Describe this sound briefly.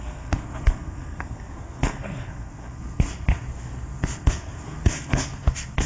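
Gloved punches and kicks landing on a hanging heavy bag: a long run of sharp thuds in quick combinations.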